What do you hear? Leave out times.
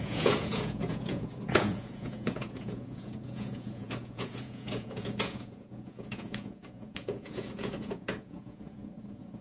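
Hard plastic parts of a Tamiya Scania R620 RC truck kit being handled and fitted: irregular clicks, taps and rattles as the cab is tilted and the front bumper is pushed into place, over a faint steady low hum.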